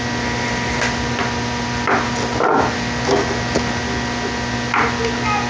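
Alligator-clip leads being handled on a wooden table to reverse the polarity to the actuators: half a dozen separate clicks and knocks about a second apart, over a faint steady electrical hum.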